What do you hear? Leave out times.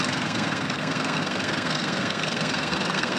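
Steam donkey yarding engine working its main lines.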